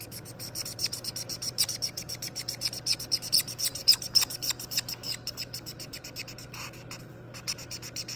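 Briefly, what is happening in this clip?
Felt-tip marker scribbling on a colouring-book page: rapid back-and-forth strokes in several bursts.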